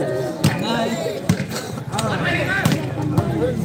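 A volleyball being struck by hands during a rally, sharp slaps about four times, over the voices of players and spectators.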